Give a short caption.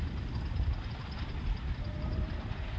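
English Electric Class 37 diesel locomotive approaching with a train of coaches.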